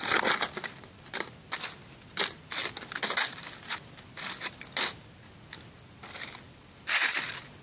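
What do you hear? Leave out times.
Dry leaves and twigs crunching and rustling in irregular bursts with sharp crackles.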